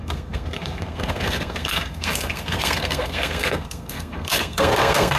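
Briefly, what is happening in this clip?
Cardboard box and plastic insert of a Pokémon card collection box being handled and emptied.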